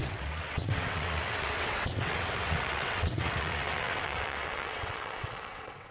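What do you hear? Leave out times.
Daytime aerial fireworks shells bursting.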